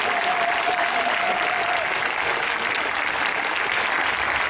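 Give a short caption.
Large outdoor crowd applauding steadily for a welcomed speaker.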